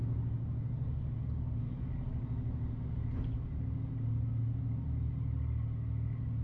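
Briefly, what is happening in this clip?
Steady low engine hum and rumble of road traffic, with a constant drone underneath.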